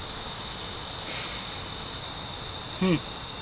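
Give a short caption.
Crickets trilling in a steady, high-pitched insect chorus.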